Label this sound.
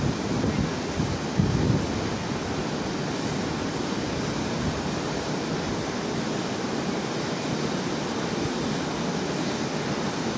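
wind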